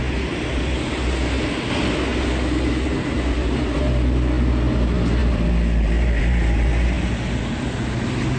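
Road traffic: a motor vehicle's engine hum and low rumble, growing louder from about three and a half seconds in and easing off near the end.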